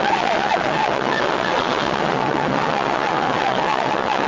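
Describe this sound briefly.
Loud, dense din of a mounted battle: many horses galloping, with gunfire and yelling riders.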